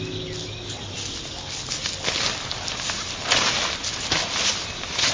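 Gazelle T4 tent's nylon fabric rustling in irregular bursts as it is handled and lifted, growing denser from about one and a half seconds in, with footsteps on wood-chip mulch. A few faint, short high bird chirps.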